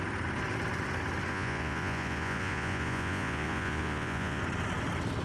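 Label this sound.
garden tractor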